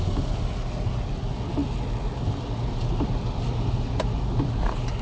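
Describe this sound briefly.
Steady low rumble of engine and road noise heard from inside a moving car, with a couple of faint clicks.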